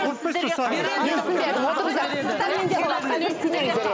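Several people talking at once, their voices overlapping throughout.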